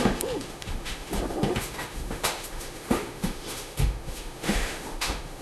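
Soft cooing from a small child, a few short rising-and-falling sounds, mixed with scattered light knocks and thumps of a ball and small feet on a wooden floor.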